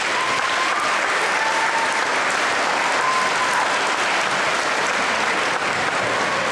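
Audience applauding, steady and dense, right after a women's traditional dance.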